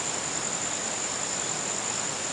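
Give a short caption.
Steady outdoor ambience: an even hiss with a constant high-pitched whine above it.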